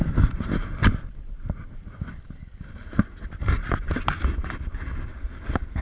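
Wind rumbling on the microphone, with repeated rustling and snapping cracks of scrub brushing against clothing and underfoot as someone pushes through dense bush.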